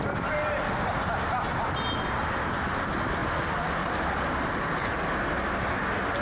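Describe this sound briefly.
City street traffic noise.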